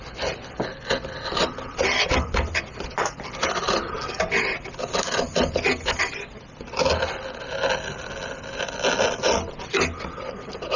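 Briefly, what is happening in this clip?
Small carving knife paring and scraping cottonwood bark in short, irregular strokes, each cut a brief scratch with sharp little clicks.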